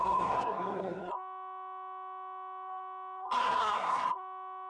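A steady, unbroken beep tone on a single pitch, like a video test tone, sounding under a camcorder 'Tape Error' screen. Over it, a rough, noisy sound cuts off after about a second, and a short burst of noise comes and goes a little past halfway.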